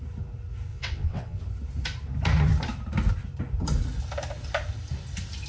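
Scattered clicks and knocks of a kitchen cupboard and plastic containers being handled, with one louder knock about two and a half seconds in.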